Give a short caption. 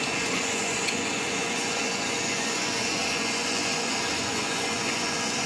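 Steady roadside traffic noise, an even rumble and hiss that hardly changes in level.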